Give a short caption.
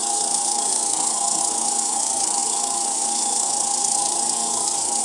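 Small air compressor running steadily: a constant motor hum with an even hiss over it.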